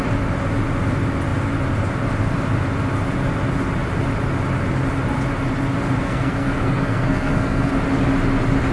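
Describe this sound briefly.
Steady low drone of a ferry's engines and machinery under way: a deep rumble with a constant hum at one pitch on top, swelling slightly now and then.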